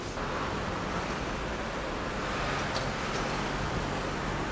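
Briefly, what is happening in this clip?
Busy city street traffic: a steady wash of car and engine noise from vehicles passing through an intersection.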